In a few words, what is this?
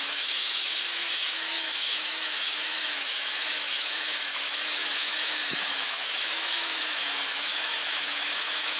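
sander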